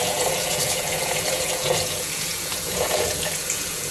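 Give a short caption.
Bathroom sink tap running steadily into the drain while a plastic pop-up drain stopper is rinsed under the stream, with small clicks of handling.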